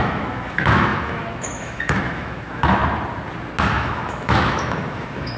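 Basketball being dribbled on a gym floor: six bounces about a second apart, each echoing in the hall.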